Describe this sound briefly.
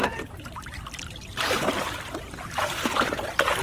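Shallow water splashing and trickling as a man wades through it, with water dripping and sloshing around a crate of freshly caught fish.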